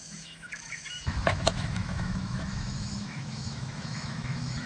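Outdoor background: a steady low hum with insects, coming in about a second in. A few light clicks from small plastic parts being handled.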